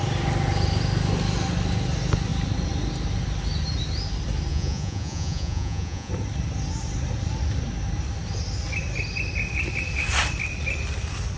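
Outdoor woodland ambience over a low steady rumble: insects buzz and birds call. About nine seconds in, a rapid trill of high chirps lasts a second or two, and a single sharp click falls near its end.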